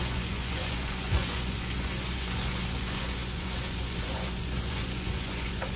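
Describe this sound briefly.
Lamb pieces, onions and berbere sizzling in a nonstick frying pan, with a spatula stirring and turning them.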